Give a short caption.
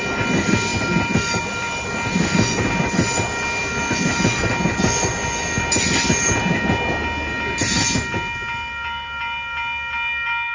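A train passing close by.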